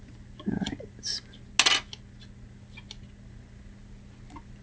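Plastic parts of a CD player mechanism being handled by hand. There is a dull bump, then a short scrape, then a sharp click about two seconds in, the loudest sound, followed by a few faint ticks.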